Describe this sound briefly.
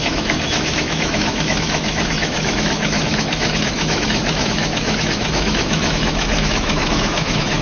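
Warp knitting machine running at speed: a steady, rapid mechanical clatter from its needles and guide bars over a constant low drone.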